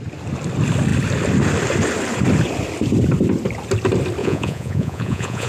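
Wind gusting on the microphone over the wash of choppy sea against a wooden fishing boat's hull, with a few faint knocks.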